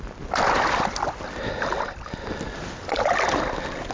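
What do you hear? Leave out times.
Water splashing and sloshing in a landing net beside a boat as a netted muskie is unhooked, in several short bursts.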